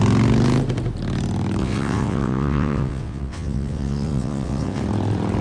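A motor vehicle's engine running close by. Its pitch rises and then falls away about a second in, and it settles into a steady low hum.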